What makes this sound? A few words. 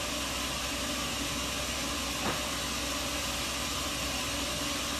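sawmill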